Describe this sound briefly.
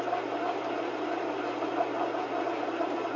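Metal lathe parting off a spinning rod with a cutoff blade at a slightly faster feed.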